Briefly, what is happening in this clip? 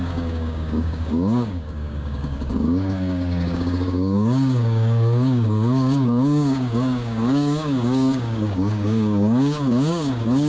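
Dirt bike engine being ridden hard.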